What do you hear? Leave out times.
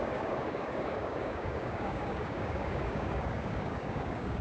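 Steady road-traffic noise: a constant rush.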